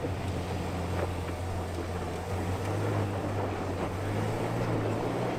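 Jeep engine running hard under load on a steep loose-dirt hill climb, throttle held on with a slight rise in pitch midway, over the noise of tyres churning dirt.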